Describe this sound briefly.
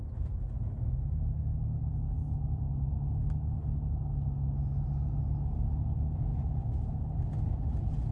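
Steady low rumble of a vehicle driving along a road, heard from inside the cab, with a few faint ticks.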